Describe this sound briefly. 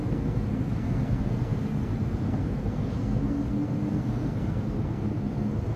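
MTR Metro Cammell EMU (M-Train) electric train departing an underground station: a steady rumble from the moving train, with a low hum running through it.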